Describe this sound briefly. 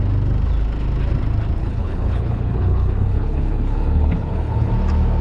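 Outboard motor running steadily as the small boat moves off.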